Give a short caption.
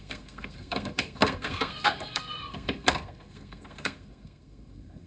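Metal clicks and rattles of a round doorknob and a barrel bolt being worked on a wooden door.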